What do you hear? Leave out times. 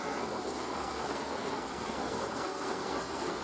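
Small crawler bulldozer's diesel engine running steadily under load as it pushes dirt.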